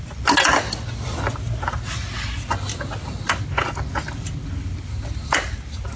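A few sharp metallic clicks and a brief rattle as a spin-on oil filter is handled and threaded onto its engine mount by a gloved hand, over a low steady hum. The loudest rattle comes about half a second in, with single clicks later.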